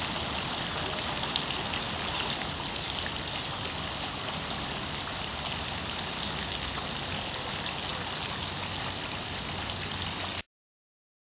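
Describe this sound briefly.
Steady, even rushing noise, like running water.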